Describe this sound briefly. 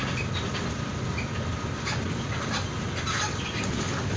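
Inside a moving passenger train: a steady low rumble from the running gear, with wheels clacking and rattling over the rail joints.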